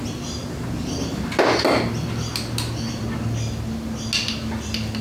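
Two sharp metal clacks in quick succession about one and a half seconds in, from metal tools or fittings handled during work under a car, with a lighter click near the end, over a steady low hum.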